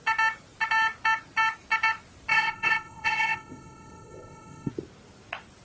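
Homemade TGSL VLF metal detector sounding a string of eight short, buzzy beeps over about three seconds, its target signal during an air test. A few faint clicks follow.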